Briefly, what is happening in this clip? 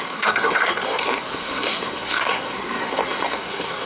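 A spoon clicking and scraping against a porcelain bowl as the last of the bibimbap is scooped up, with chewing and mouth sounds in between.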